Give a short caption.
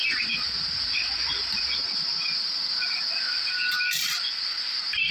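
Steady high-pitched chirring of insects in the background.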